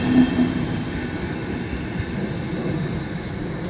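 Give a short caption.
Deutsche Bahn Intercity passenger coaches rolling past: a steady rush of wheels on the rails.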